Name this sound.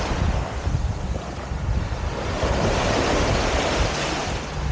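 ocean waves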